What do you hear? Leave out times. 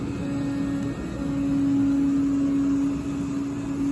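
Oscillating-knife flatbed cutting machine running, a steady mechanical hum with a strong droning tone.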